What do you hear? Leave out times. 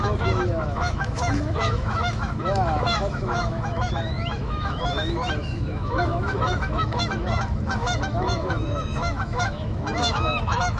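A flock of geese honking: many overlapping calls, steady throughout, over a constant low hum.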